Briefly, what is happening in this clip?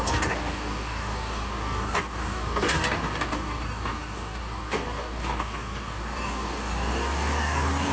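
Caterpillar D8R bulldozer's diesel engine running under load while it crawls onto a lowboy trailer, with repeated clanks from its steel tracks.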